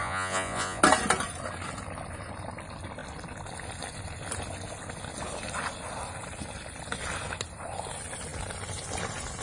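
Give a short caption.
Thick chicken curry bubbling in a metal kadai, with a metal spoon stirring and clanking against the pan now and then.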